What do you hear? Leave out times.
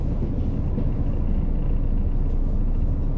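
Diesel railcar running along the line: a steady rumble of engine and wheels on rails, with a faint high whine that comes and goes and a few light clicks.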